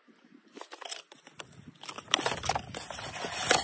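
A paper instruction leaflet being unfolded and handled, rustling and crinkling with sharp crackles. It starts after a quiet second and a half and is loudest just before the end.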